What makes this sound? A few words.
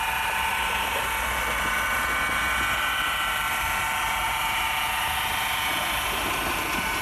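RC boat motor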